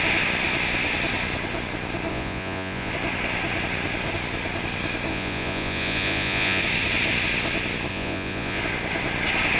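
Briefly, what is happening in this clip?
Small waves breaking and washing up a sandy beach.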